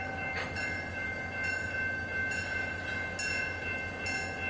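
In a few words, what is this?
crossing bell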